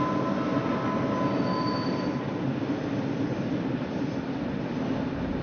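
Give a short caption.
Freight train of tank wagons hauled by a Renfe class 251 electric locomotive running along the mountain line: a steady rumble of wheels and wagons.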